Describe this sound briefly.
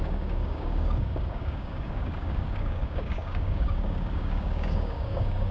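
Isuzu D-Max turbo-diesel ute driving along a rough dirt track, its engine running under continuous road noise with scattered knocks and rattles over the bumps.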